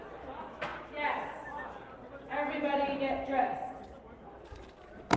UMC Glennmiller Ballroom - VSA Tet Show Rehearsal
CO, USA, 2 February, 14:35